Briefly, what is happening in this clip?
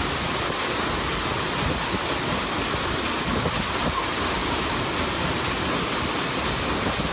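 Stern paddle wheel of the steamboat Natchez churning the river: a steady rush and splash of water.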